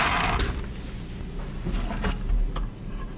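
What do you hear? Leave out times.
Handling noise from a printed circuit board being shifted and turned over on a wooden bench.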